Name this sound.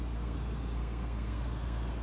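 siren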